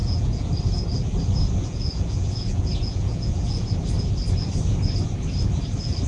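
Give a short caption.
Steady low rumble of reef aquarium pumps and water flow.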